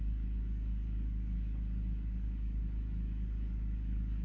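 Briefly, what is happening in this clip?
Bobcat's glow-plug diesel engine idling steadily.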